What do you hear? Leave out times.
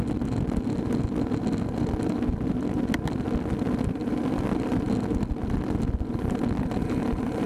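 Steady rush of wind on the microphone mixed with tyre and road noise from riding a road bike at speed, unbroken throughout.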